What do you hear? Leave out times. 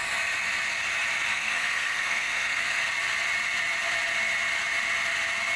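A large band sawmill running, its blade cutting lengthwise through a big teak log, with a steady mechanical whine.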